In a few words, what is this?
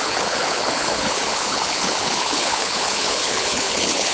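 flowing water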